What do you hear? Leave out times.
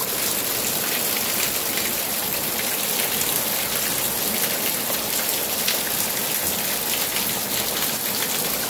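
Heavy rain falling steadily on standing floodwater: a dense, even hiss of countless drop impacts.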